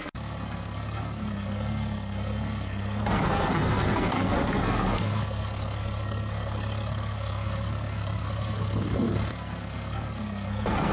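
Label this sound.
engine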